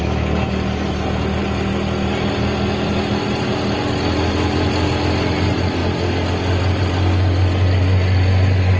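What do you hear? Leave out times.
Engine of a small open vehicle running steadily under way, heard from aboard along with road and wind noise.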